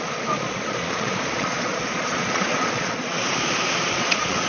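Fast-flowing floodwater rushing steadily past.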